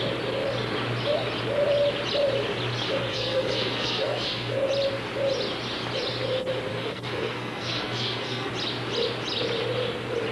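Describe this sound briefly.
Small birds chirping busily throughout.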